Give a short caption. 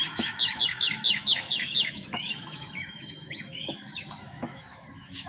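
Outdoor birds chirping.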